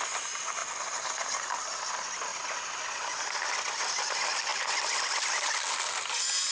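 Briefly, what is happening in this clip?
Toy-grade RC off-road buggy driving over loose gravel.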